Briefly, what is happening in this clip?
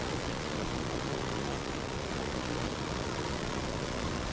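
Small waterfall and rocky stream rushing and splashing over boulders: a loud, steady rush of water.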